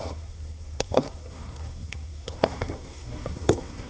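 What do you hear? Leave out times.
Metal airgun parts and hand tools being handled on a table: a few sharp, separate clicks and taps over a steady low hum.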